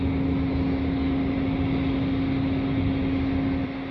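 Steady mechanical hum of a container ship's machinery, with one constant tone over a broad rushing noise. The deep low rumble underneath drops away about three and a half seconds in.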